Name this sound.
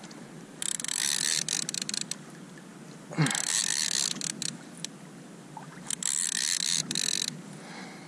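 fishing reel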